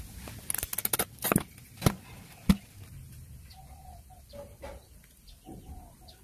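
A quick run of clicks about half a second in, then two sharp clicks, the second the loudest. After that, faint short calls of birds in the background.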